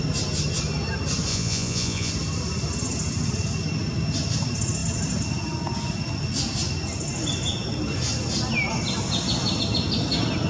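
Outdoor insect drone holding two steady high tones, with bird chirps scattered through and a quick run of about seven chirping notes near the end, over a low, steady background rumble.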